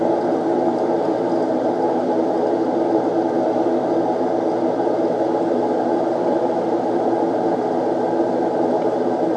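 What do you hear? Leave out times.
Steady whirring hum that holds even and unchanging throughout, with no distinct events in it.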